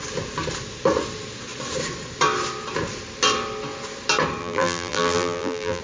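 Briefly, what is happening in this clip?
Beef cubes sizzling in oil in a stainless steel pot while a wooden spoon stirs and scrapes them, knocking against the pot.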